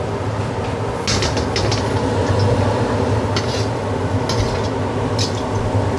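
Crushed garlic sizzling gently in oil in a wok over a low flame, to infuse the oil, over a steady low hum. A metal ladle clicks and scrapes against the wok a few times, the sharpest click about a second in.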